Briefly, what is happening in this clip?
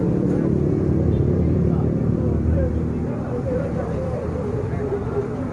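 A motor vehicle's engine runs with a loud, steady, even-pitched drone, with people's voices underneath.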